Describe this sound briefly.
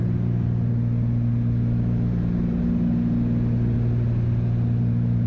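Cabin drone of a Cessna 310's twin piston engines and propellers at cruise power, a steady low hum over rushing air noise.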